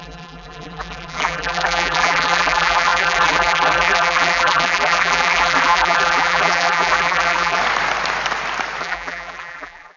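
Audience applause that starts about a second in, builds, holds and fades away near the end.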